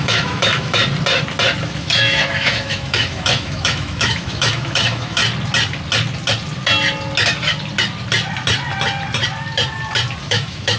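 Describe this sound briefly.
Metal spatula scraping and tapping against a wok-style frying pan while an egg fries, with a faint sizzle.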